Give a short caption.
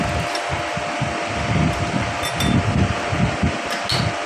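Steady electric fan running with a constant whine and a low rumble. A few light clicks come from hands working at the spark plug caps on the motorcycle's cylinder head.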